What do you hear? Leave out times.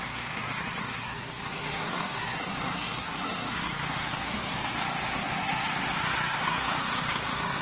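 The gasoline engine of a DR all-terrain mower (AT1, 1998) running just after it is started.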